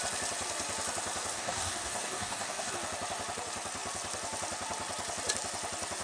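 Rendang simmering and sizzling in a pot on a portable gas stove, a steady hiss over an even, rapid low throb. Two light knocks of cookware come near the end.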